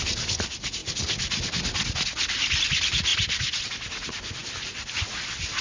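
Massage: a hand rubbing briskly up and down a woman's back through her fabric top. It makes a fast, rhythmic rasping friction sound, many strokes a second, that stops just before the end.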